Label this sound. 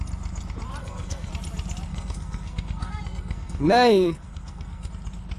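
shouting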